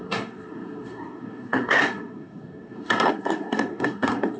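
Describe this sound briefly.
White plastic cream jar and its lid being handled and opened.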